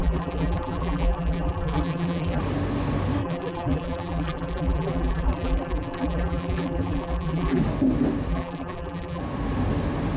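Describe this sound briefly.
Steady hum of a stationary SMRT C151A train with its doors open at a platform, its air-conditioning and on-board equipment running with a few steady tones.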